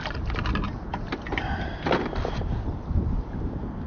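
Close-up handling noise: a run of small clicks, ticks and rustles as hands work a pole-fishing rig and hook, with one brief squeak about two seconds in.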